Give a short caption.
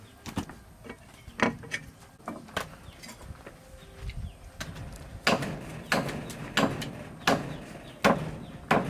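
A hatchet and a cleaver chopping through raw cow legs on wooden chopping blocks.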